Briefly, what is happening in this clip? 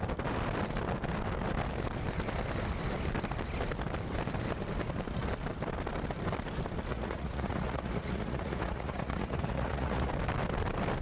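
Wind buffeting the microphone over the steady road and engine noise of a moving vehicle.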